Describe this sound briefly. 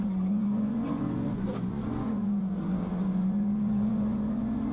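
Subaru flat-four engine in a drag-racing VW Beetle, heard from inside the cabin, pulling hard under full throttle down the strip.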